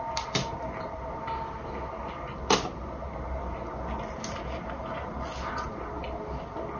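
Close-up eating sounds from biting and chewing a fried chalupa: a few sharp crunching clicks, the loudest about two and a half seconds in, over a steady low background hum.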